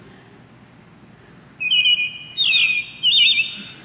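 Apple Watch hourly chime marking the turn of the hour. About two seconds in, a high, clear, chirp-like tone sounds, followed by two quick warbling trills.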